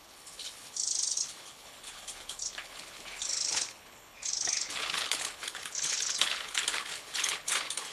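Homemade wheeled robot trolley rolling over a paved path, with clicking and rattling. A short high chirping bleep repeats about five times.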